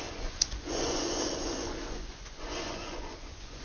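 A person breathing close to the microphone in soft, slow breaths, with a light click about half a second in, while paper is pressed down by hand.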